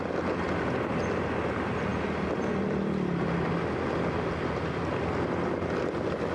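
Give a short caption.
Motor scooter engine running steadily at cruising speed, with wind rushing over the microphone.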